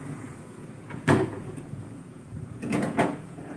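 A sharp knock about a second in, then two softer knocks close together near the end, over faint room noise.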